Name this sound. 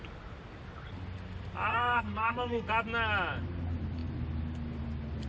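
engine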